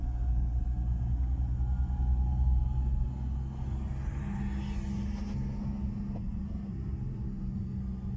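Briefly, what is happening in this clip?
Car engine and road noise heard from inside the cabin while driving, a steady low drone whose engine hum shifts pitch a few times. Four brief sharp sounds cut through it.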